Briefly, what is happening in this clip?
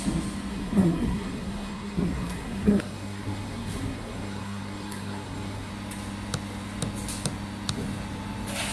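Laser cleaning machine running with a steady hum.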